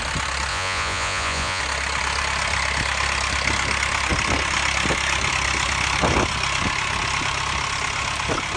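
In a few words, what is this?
tractor engine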